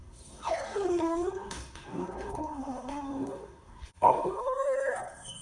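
Beagle puppy howling: three drawn-out howls, the first sliding down in pitch, the second wavering, the third rising and then falling.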